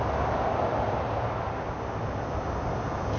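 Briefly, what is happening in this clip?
Detroit DD15 inline-six diesel engine running at a steady speed, freshly overhauled with a new crankshaft, pistons and cylinder liners.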